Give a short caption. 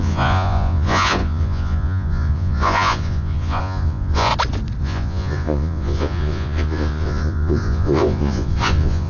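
Plastic strap buckles clicking and webbing straps rattling against a plastic cooler as hands unfasten the cooler from a beach cart. Several short, sharp knocks and clicks come at irregular intervals over a steady low rumble.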